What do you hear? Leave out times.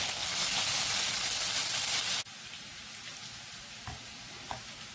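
Diced onion and carrot sizzling in oil in a frying pan while a spatula stirs them.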